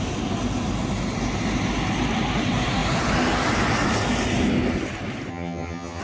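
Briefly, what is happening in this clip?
A heavy truck drives past close by.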